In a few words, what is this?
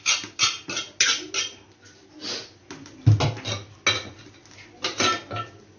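kitchenware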